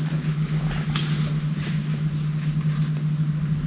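A chorus of insects trilling steadily and high-pitched in summer woods, over a low steady hum.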